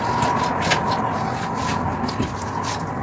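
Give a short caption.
A few light clicks and knocks from a kitchen knife handled on a cutting board.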